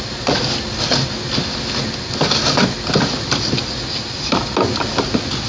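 Clear hard-plastic retail packaging of a Fidget Cube being picked up and turned over in the hand, giving a scatter of light clicks and taps, with a sharper knock near the end.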